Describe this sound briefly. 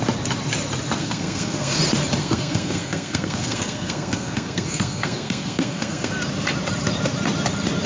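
Hoes chopping and scraping into soil, irregular knocks and scrapes as a trench is dug by hand.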